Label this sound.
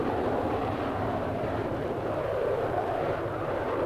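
jet aircraft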